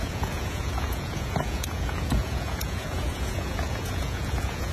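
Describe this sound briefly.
Steady light rain with many scattered sharp drips and taps, and a few short chirps.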